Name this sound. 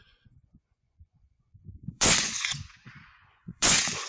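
rifle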